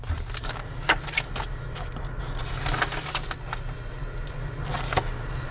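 Paper and cardstock pages of a handmade junk journal being handled and turned, rustling with scattered light taps and clicks, over a steady low hum.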